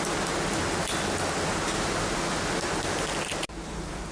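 Eggshells being cracked open by hand over a plastic bowl: a scatter of faint, short clicks and cracks over a steady hiss, which drops away near the end.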